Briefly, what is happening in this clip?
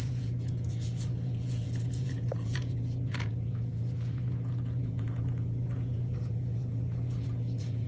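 A steady low hum with scattered soft clicks and rustles from a gloved hand working a tint brush and comb through relaxer-coated hair.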